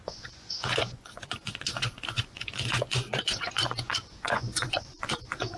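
Typing on a computer keyboard: a faint, irregular run of key clicks, several a second, starting about half a second in.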